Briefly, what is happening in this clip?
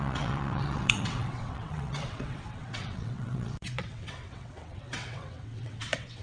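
Scattered light clicks and taps of a hand-held metal vegetable shredder and fingers working shredded vegetables in a steel bowl of water, over a low steady hum.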